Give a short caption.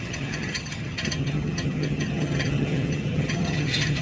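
Detachable double chairlift's station machinery running: a steady low rumble with a stream of metallic clicks and clatter as the chairs' grips and hangers pass through the station.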